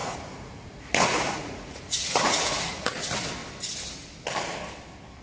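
Badminton rally: rackets hitting the shuttlecock back and forth, about seven sharp hits roughly a second apart, each ringing out in the echo of a large hall.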